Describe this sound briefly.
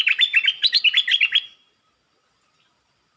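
Stripe-throated bulbul singing.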